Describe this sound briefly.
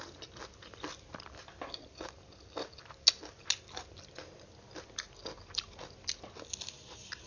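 A person chewing and crunching spicy Lao noodle salad with crisp raw vegetables: a steady run of small bites, crunches and wet mouth clicks, with a few brief louder hissy sounds in between.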